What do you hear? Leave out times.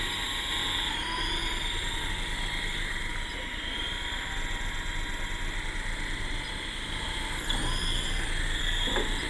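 GT Model QS8006 RC helicopter's electric motors and rotors spooling up.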